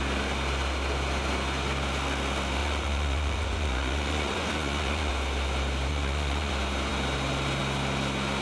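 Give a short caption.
Four Allison 501 turboprop engines of a Lockheed L-188 Electra, heard from the cockpit in the climb after takeoff. A steady, loud, deep propeller drone with a slow throbbing beat, over a high turbine whine.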